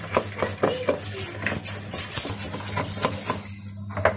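Hand whisk beating cake batter in a white ceramic bowl, giving quick irregular clicks and taps as the wires knock the bowl, with a short pause partway through.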